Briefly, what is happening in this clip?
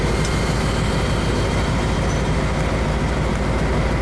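TEP60 diesel passenger locomotive heard from inside the driver's cab.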